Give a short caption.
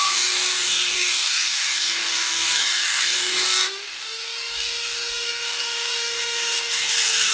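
Angle grinder with a cut-off disc cutting around the rim of a stainless-steel washing-machine drum: a steady motor whine under a harsh grinding hiss.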